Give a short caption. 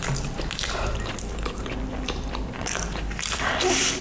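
Close-up wet chewing and lip-smacking of a person eating soft fried luchi bread and spicy potato curry with her fingers, with many short clicks and smacks.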